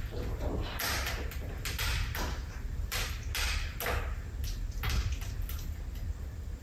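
Wood fire crackling in a fireplace insert: irregular soft crackles and sharp pops, the loudest about a half, one and a half and three seconds in, over a faint low rumble.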